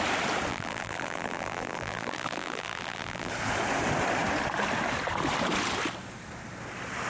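Surf washing on a beach: a soft hiss that swells and fades several times, dipping shortly before the end, with a few faint ticks around the middle.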